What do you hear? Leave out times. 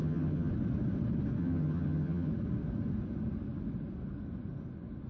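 Cabin noise of a Boeing 737-800 during its landing roll: a loud, steady, low rumble of the CFM56 engines and the wheels on the runway.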